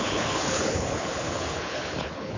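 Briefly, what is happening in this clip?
Automatic car wash running with a car in the bay: a loud, steady rushing hiss of spray or blowers, with a faint steady hum beneath.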